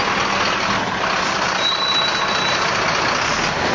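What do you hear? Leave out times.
Truck towing a car-transporter trailer moving in city traffic close by: steady engine and road noise.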